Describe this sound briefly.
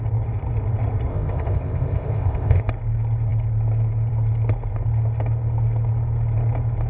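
Bicycle riding along a wet paved trail, heard from a handlebar-mounted camera: steady low rumble of wind and road vibration with tyre noise on the wet surface, and scattered short knocks and rattles from bumps.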